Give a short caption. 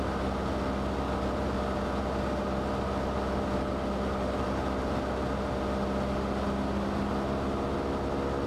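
Cessna 152's four-cylinder Lycoming O-235 engine and propeller droning steadily, heard from inside the cockpit in flight.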